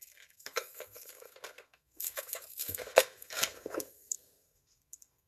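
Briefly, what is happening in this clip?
Gold-tone metal bangle bracelets clinking against each other and tapping down on a tabletop as they are handled, mixed with the crinkle and rustle of packaging as pieces are pulled out. It comes in irregular bursts with a couple of short pauses.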